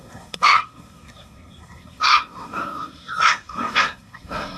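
A doodle puppy yapping in short, high-pitched barks, four of them at uneven gaps.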